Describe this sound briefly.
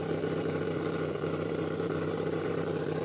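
Turbocharged LS V8 in a Chevy S-10 drag truck, revved hard and running rough at the line.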